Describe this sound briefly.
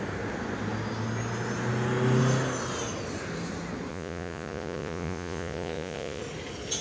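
Cabin noise inside a MAZ 105.065 articulated city bus stopped for boarding.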